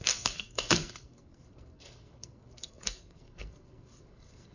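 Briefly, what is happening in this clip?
Light scattered clicks and taps as toy pieces are handled and set down.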